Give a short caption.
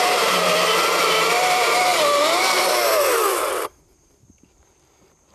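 Atlas 40V brushless battery chainsaw cutting firewood rounds from a log. Its steady high motor whine sags and wavers in pitch as the chain works through the wood.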